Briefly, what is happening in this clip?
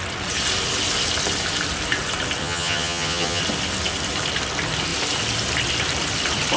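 Chicken wings deep-frying in hot oil in a steel wok.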